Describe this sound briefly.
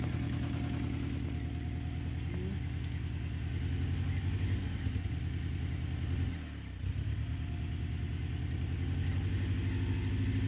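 Dodge Ram pickup engine idling steadily, with an exhaust leak at the catalytic converter that the owner says makes it run heavy.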